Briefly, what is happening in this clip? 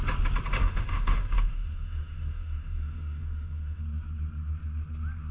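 Chairlift running under a bubble-canopy chair as it leaves the base terminal: a low mechanical rumble.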